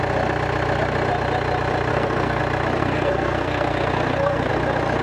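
Modified Mahindra off-road jeep's engine running steadily at low revs, without revving, as the jeep crawls over a boulder.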